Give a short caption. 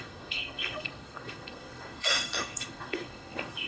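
A fork and spoon clinking and scraping against a plate now and then, with soft chewing between. There are a few sharp clinks.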